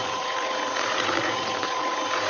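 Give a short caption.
Electric hand mixer running with a steady whine, its two wire beaters whipping ghee and cold water in a plastic bowl.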